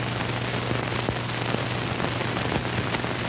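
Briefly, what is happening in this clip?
Background noise of an old film's soundtrack.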